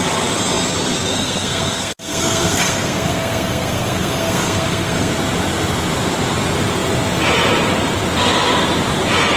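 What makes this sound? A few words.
machinery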